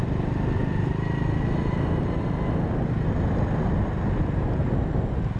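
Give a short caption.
1968 Honda S90's small single-cylinder four-stroke engine running steadily while the motorcycle is ridden at low speed.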